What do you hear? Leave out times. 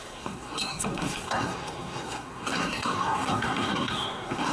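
Irregular metallic clinks, knocks and taps of a cast brake caliper being handled and fitted back over the front brake disc, some strikes ringing briefly.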